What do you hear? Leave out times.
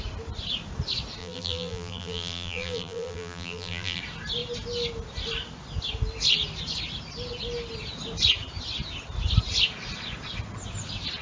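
Small birds chirping over and over, with a low, evenly pulsing series of notes underneath for long stretches and a light low rumble.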